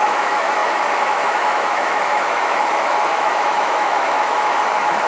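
Handheld Twister hair dryer running loud and steady on high speed, a continuous rush of air with a faint steady whine from its motor.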